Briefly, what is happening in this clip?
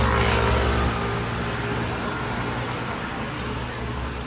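Street traffic noise, with a city bus passing close by.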